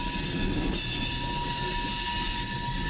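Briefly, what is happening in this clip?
Coal train's freight cars rolling past, a steady low rumble of wheels on rail with several high squealing tones from the wheels that come and go.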